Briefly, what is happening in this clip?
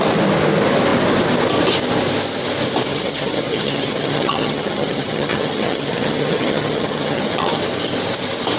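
Chopped chilies, shallots and garlic sizzling in a wok as a metal ladle stirs them, with a few sharp clinks of the ladle against the wok, over the steady noise of a running blower.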